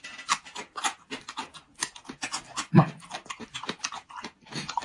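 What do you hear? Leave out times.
Man chewing while breathing hard and fast through his mouth, hissing and panting from the heat of fresh red chili peppers, with wet mouth clicks.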